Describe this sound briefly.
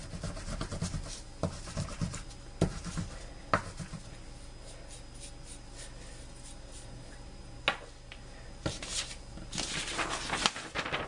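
A battery scraped and pressed over crushed match-head powder on a sheet of paper, with scattered taps and paper rustling.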